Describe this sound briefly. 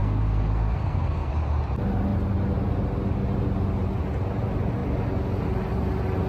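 Car engines running at low revs, a deep rumble with the pitch shifting now and then as revs change.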